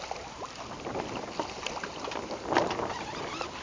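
Small waves lapping and splashing against a boat's hull in an irregular patter of little slaps, the loudest splash a little under three seconds in, over light wind on the microphone.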